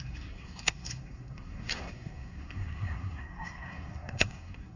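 A few sharp clicks from handling a baitcasting rod and reel, the loudest about four seconds in, over a low steady background.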